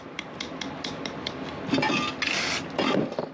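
Spray-paint work: a run of quick, even ticks about five a second, a brief hiss from a spray-paint can around the middle, and a short knock near the end.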